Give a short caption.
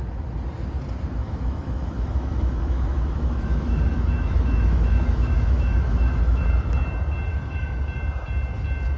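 GE AC44CW diesel freight locomotives rumbling past at close range.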